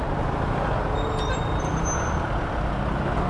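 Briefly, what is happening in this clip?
Honda XRM 125 motard's single-cylinder four-stroke engine running steadily under way, with wind noise on the microphone.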